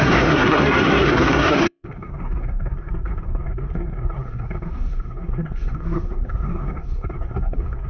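Farm tractor's diesel engine running loud and close for about two and a half seconds, then a sudden cut to the quieter, steady low rumble heard inside a car being towed behind the tractor.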